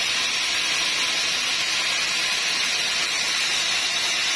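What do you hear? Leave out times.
Large vertical band sawmill running: a loud, steady mechanical whir and hiss from the blade and drive.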